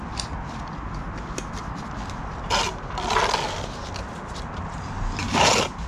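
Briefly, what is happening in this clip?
Steel brick trowel scraping wet mortar against clay brick and the mortar tub, in four short scrapes.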